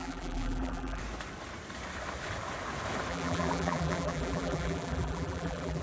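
A Jeep Wrangler Rubicon driving away through muddy puddles, its tyres splashing through the water, with wind rumbling on the microphone.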